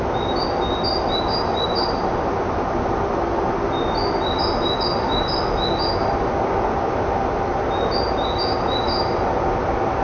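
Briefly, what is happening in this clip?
A small songbird singing.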